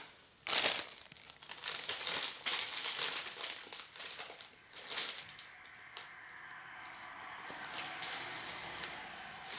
Belgatto PU, Italia - cena in compagnia
una cena in compagnia di un amico, in silenzio senza parlare, solo mangiare
Belgatto Province of Pesaro and Urbino, Italy